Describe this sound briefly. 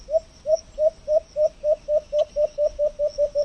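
A cricket chirping steadily in a high pulsing series.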